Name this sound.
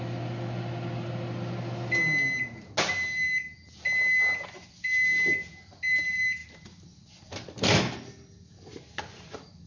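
microwave oven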